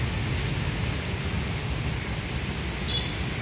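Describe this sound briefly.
A steady low rumble with a faint hiss over it, with no clear events or rhythm.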